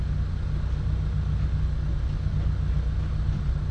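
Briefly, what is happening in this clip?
A steady low mechanical hum.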